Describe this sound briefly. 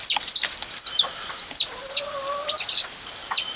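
Baby chicks peeping continuously.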